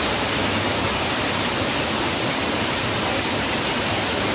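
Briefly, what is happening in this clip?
Heavy rain falling steadily, with water streaming off a roof edge.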